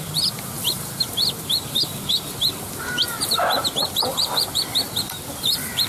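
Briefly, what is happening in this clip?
Newly hatched chicks peeping.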